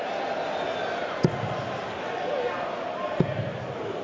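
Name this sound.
dartboard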